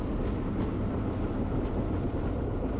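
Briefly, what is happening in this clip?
Bass boat running across the lake at speed on its outboard motor: a steady engine drone and rush of water, with wind on the microphone.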